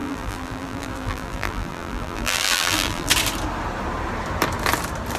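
Small decorative pebbles clicking and a plastic bag rustling as they are handled for potting, with a louder rustling clatter about two and a half seconds in and a few sharp clicks after it. A low wind rumble sits underneath.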